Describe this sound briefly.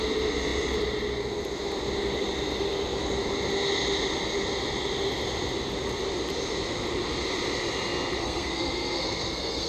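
Boeing 787-8 Dreamliner's Rolls-Royce Trent 1000 jet engines running at taxi power as the airliner taxis close by. A steady engine whine slowly falls in pitch over a constant jet rush.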